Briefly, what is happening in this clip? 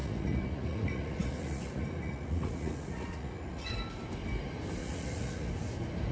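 A passing NJ Transit commuter train.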